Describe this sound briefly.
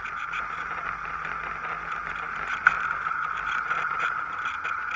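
Bicycle riding along a paved path, heard through a bike-mounted camera: a steady rushing road noise with many small rattles and clicks, and two sharper knocks.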